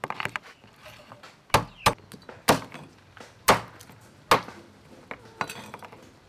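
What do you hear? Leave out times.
Large kitchen knife chopping raw mud crabs into pieces on a wooden cutting board.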